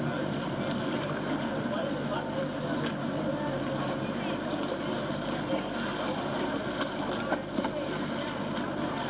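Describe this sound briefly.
Steady din of a busy city street: many people's voices mixed with traffic noise.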